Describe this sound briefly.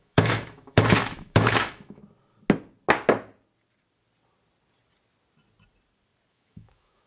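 Hammer blows on a socket, driving a 3D-printed plastic gear onto a keyed motor shaft: about nine sharp strikes.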